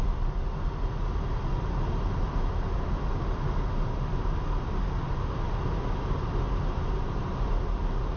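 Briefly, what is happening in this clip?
A 2024 Porsche Cayenne on the move at a steady pace: a low, even rumble of road and engine noise.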